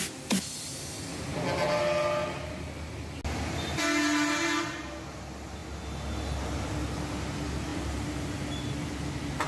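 Heavy trucks passing on a wet street, engines rumbling low and tyres hissing, with horns honking about one and a half seconds in and again around three and a half seconds in.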